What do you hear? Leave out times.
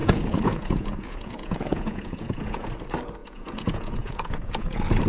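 Mountain bike clattering and rattling over rock and loose stones on a steep descent: tyres knocking on rock steps, with chain and suspension rattle in irregular, rapid knocks.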